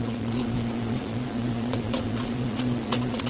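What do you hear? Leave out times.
Gloved hands screwing a Huntertown Arms Guardian 22 suppressor back together around its aluminum K baffles: short irregular scrapes and clicks of metal parts and threads turning, over a steady low hum.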